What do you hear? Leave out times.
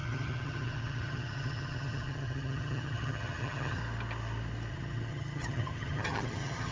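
Diesel engines of a JCB 3DX backhoe loader and a Powertrac tractor running steadily while loading mud.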